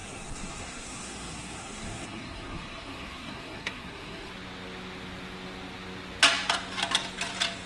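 Metal hand tools clanking in a quick cluster of sharp strikes about two-thirds through, with a single light click a little before the middle, over a steady low hum.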